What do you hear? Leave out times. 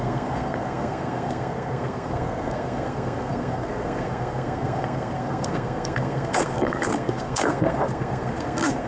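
Drinking water from a large plastic water jug through its spout.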